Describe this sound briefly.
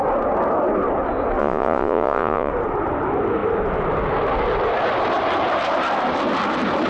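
A single-engine F-16 fighter's Pratt & Whitney F100 turbofan at high power during display manoeuvres: a loud, continuous rushing jet noise.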